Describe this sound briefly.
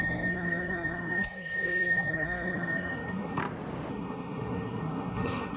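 Steady room hiss.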